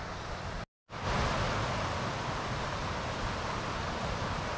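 Steady rush of a mountain beck spilling over a small rocky waterfall, with some low wind rumble on the microphone. The sound cuts out for a moment about a second in, then resumes.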